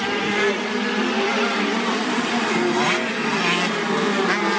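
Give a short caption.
Several classic 50cc two-stroke motocross bikes racing, their small engines revving up and down and overlapping one another without a break.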